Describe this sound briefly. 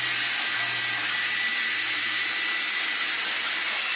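Vacuum cleaner running steadily, a constant hissing rush of suction through a wide hose being worked in a boat's bilge.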